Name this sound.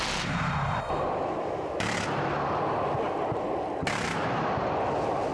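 weapon fire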